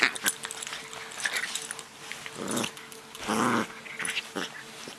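Small Maltese dog growling while tussling with a person's hand in play: two short growls about a second apart, the second louder and longer, with light clicks and scuffles around them.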